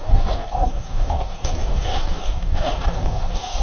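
Mountain bike rolling over a rough, muddy trail: tyres and frame knocking and rattling over bumps, with wind rumbling on the microphone and a thin wavering whine that rises in the last second.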